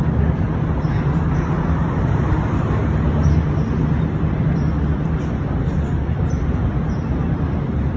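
Steady city street traffic noise, with a low rumble of engines throughout.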